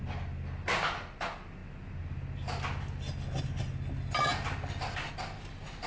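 Handling sounds on a workbench: a few knocks and small clicks as tools and parts are moved around, the loudest a ringing clink a little under four and a half seconds in, over a steady low hum.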